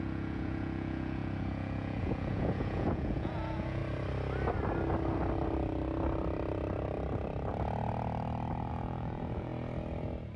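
ATV engine idling, then revving up as the quad pulls away across sand. The pitch rises in steps and eases off near the end as it moves off.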